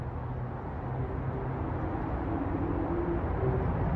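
Steady city road traffic: a continuous wash of tyre and engine noise from many cars, with a low engine drone in it, growing gradually louder.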